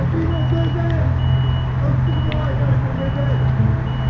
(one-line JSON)
{"title": "Parc du Heyritz, Chem. du Heyritz, Strasbourg, Frankreich - Street Theater", "date": "2021-08-29 18:00:00", "description": "Next to the lifting bridge. A boat passing through, hence the alarm- beep sounds of the moving bridge. A street theater group acting on the lawn nearby, coming to the end of their performance.", "latitude": "48.57", "longitude": "7.74", "altitude": "141", "timezone": "Europe/Paris"}